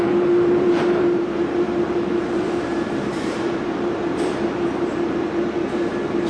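Overhead crane hoist and workshop machinery running steadily: a constant mid-pitched hum over a noisy mechanical rush, with hissing surges just after the start, about half a second in and again near the end.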